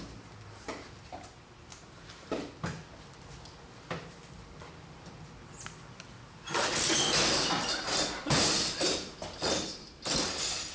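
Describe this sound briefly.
Expandable batons striking padded training gear: a string of loud, sharp, irregular impacts.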